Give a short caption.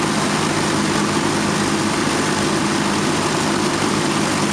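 Avro Lancaster bomber's four Rolls-Royce Merlin V12 engines and propellers running together, a steady, even drone that holds the same pitch and level throughout.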